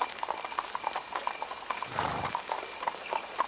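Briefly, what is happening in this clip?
Horse hooves clip-clopping steadily in a rapid, continuous patter of knocks.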